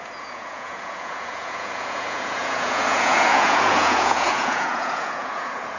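A Mini towing an Airstream Argosy travel trailer drives past, its engine and tyre noise swelling to a peak about three and a half seconds in as it passes close by, then fading as it moves away.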